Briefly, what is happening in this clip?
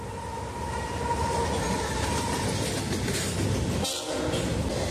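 BNSF diesel freight train passing close by, with engine rumble and the clatter of wagons over the rails.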